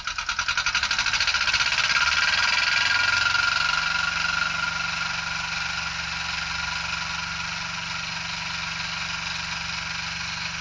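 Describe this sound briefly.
Sailboat's inboard diesel engine starting.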